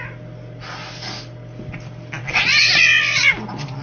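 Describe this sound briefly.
Domestic cats yowling while wrestling.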